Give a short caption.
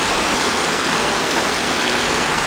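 Heavy rain pouring onto a river, a steady hiss.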